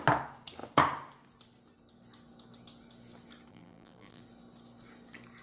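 Aluminium tube cake pan knocking against the kitchen counter as it is handled, with one sharp knock about half a second in, then only faint clicks of handling over a steady low hum.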